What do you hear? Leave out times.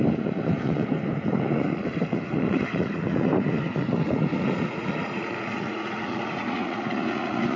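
Radio-controlled model autogyro in flight, its motor and pusher propeller running with a steady hum.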